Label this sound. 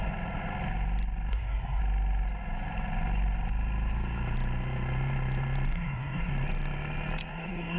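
motorcycle engine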